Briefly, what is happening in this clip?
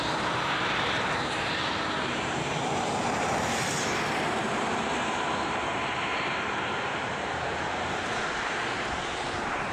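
Airbus A321 jet engines on landing, touching down and rolling out along the runway.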